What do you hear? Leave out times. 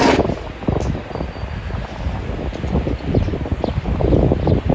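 Wind buffeting the phone's microphone: an uneven low rumble in gusts.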